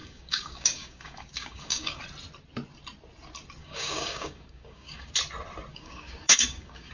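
Chopsticks and a wooden spoon clicking and knocking against a stainless steel bowl in a string of sharp taps, the loudest a little before six and a half seconds in. Noodles are slurped once, about four seconds in.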